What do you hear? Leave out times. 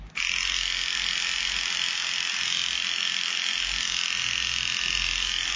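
Electric dog grooming clippers running steadily with a high-pitched buzz as they shave through a cocker spaniel's badly matted coat.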